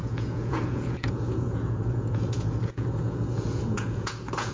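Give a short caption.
Audience applauding.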